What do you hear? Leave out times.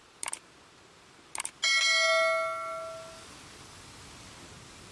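Sharp knocks of stones and metal being handled at a stone fire pit by a metal kettle: three short clacks.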